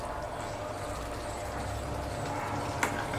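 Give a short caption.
A long steel spoon stirring cooked, thick rice and black-chickpea tahri in a stainless-steel pot, with a few light clinks and scrapes of metal on metal over a steady hiss.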